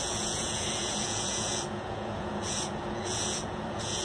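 Lego Technic RC pneumatic backhoe: a small electric motor hums steadily while compressed air hisses in stretches that start and stop several times.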